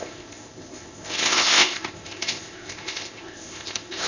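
Crumpled brown kraft packing paper rustling and crinkling as it is pulled out of a cardboard box, loudest in one burst about one and a half seconds in, with a few shorter crinkles after.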